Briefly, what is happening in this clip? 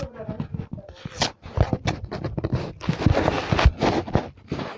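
Rustling and clicking handling noise: a phone being moved about against clothing and a plastic bag, with irregular scrapes and several sharp knocks.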